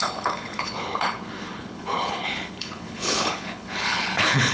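A ceramic bowl and chopsticks set down on the counter, several sharp clicks, then heavy breaths through an open mouth against the burn of spicy ramen, ending in a short vocal sound.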